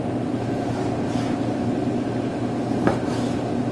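Chef's knife slicing and scraping the fat off a slab of guanciale on a cutting board: a few soft strokes, about a second in and again near the end with a light click. A steady machine hum runs underneath.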